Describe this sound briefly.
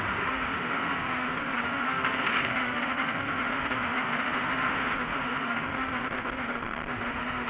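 Mazda MX-5 race car running at racing speed, heard from inside the cockpit: the four-cylinder engine under load blended with a steady wash of wind and road noise.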